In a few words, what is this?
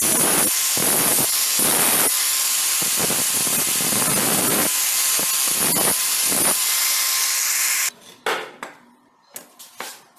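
power tools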